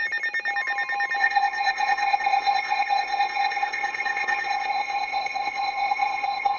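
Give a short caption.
Several NOAA weather radios, Midland and Eton units, sounding their alert alarms at once for a tornado warning: a loud, rapid beeping from the radios.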